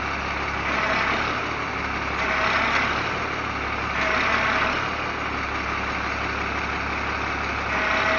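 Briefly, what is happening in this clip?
Service truck's engine running steadily, with several short whining bursts from the truck's crane as it lifts a heavy diesel engine.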